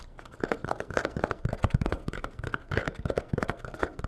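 Pages of a spiral-bound paper notebook being leafed through by hand: a quick, dense run of paper flicks and rustles.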